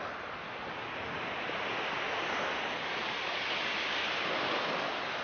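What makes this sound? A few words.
ocean waves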